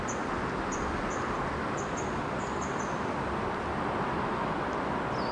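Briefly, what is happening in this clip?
Steady hum of city traffic from the surrounding roads.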